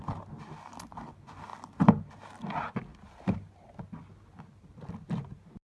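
Hand squishing and pressing slime, giving a run of small irregular clicks and pops, with one sharp pop about two seconds in. The sound cuts out for a moment near the end.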